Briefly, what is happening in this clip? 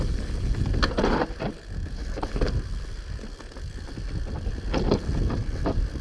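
Hope HB160 mountain bike ridden fast down a dirt and rock trail: a steady heavy rumble of wind on the microphone and tyres on the ground, with sharp rattles and knocks as the bike hits rocks.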